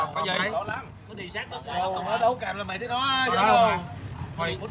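Male fighting crickets chirping: short, sharp high-pitched chirps about four to five a second, with a pause of about a second just past the middle.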